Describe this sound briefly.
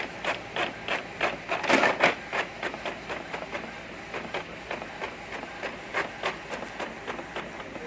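Epson L550 inkjet printer printing.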